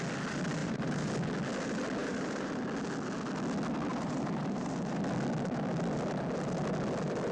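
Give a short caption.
Soyuz rocket engines at liftoff: a loud, steady roar that sets in suddenly and slowly deepens and eases as the rocket climbs away.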